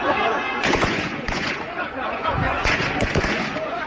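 Gunfire in amateur protest footage: several sharp gunshot cracks scattered through the clip, over shouting voices.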